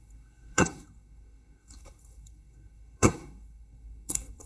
Sound effects > Objects / House appliances
OBJCont-Samsung Galaxy Smartphone, CU Can, Tin, Pick Up, Put Down Nicholas Judy TDC
A tin can picking up and putting down.
can, foley, tin